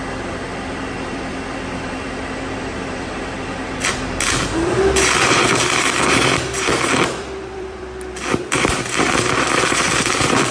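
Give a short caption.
An engine-driven 800-amp welder hums steadily.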